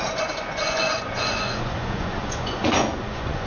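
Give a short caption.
Metal lathe cutting steel, with a high squeal from the cutting tool over the machine's running noise.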